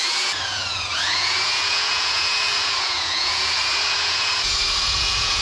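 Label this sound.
electric drill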